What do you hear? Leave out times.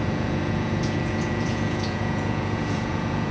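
Steady machinery drone with a constant hum, and faint splashes of soy sauce being poured from a bottle into a metal pot.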